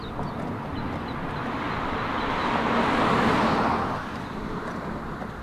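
A car driving past close by: engine and tyre noise rising to a peak about three seconds in, then fading away.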